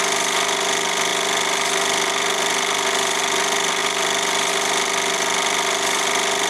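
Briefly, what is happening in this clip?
Film projector running: a steady whir with a rapid, even clatter from its mechanism, unchanging throughout.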